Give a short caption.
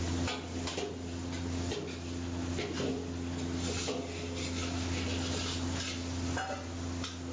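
Fried rice sizzling in a wok over a gas burner while a metal ladle stirs and scrapes it, with irregular clinks of metal on the wok. A steady low hum runs underneath.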